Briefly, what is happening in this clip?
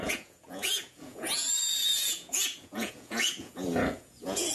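Piglet squealing loudly and over and over while it is held upside down by the hind legs and castrated with a scalpel and forceps.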